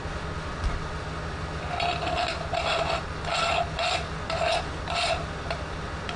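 Metal parts of a meat grinder attachment scraping together as the threaded retaining ring is twisted onto the grinder head over the blade and plate, in a run of about eight short scraping strokes starting about two seconds in, with one more near the end.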